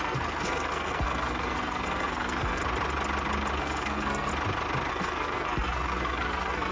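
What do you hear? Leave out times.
Tractor engine running steadily at an even pace.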